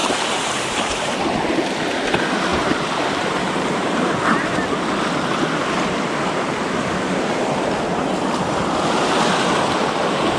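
Small shore-break waves breaking and washing through shallow water, a steady foamy rush of surf.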